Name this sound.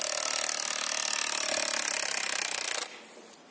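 chainsaw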